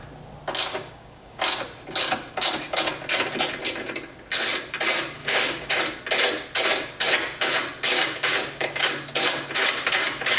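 Hand ratchet wrench clicking in quick, regular strokes, about two to three a second, as bolts are backed out.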